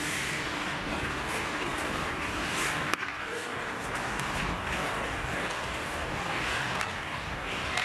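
Ice hockey skates scraping and gliding on the rink ice over steady arena noise, with one sharp click about three seconds in.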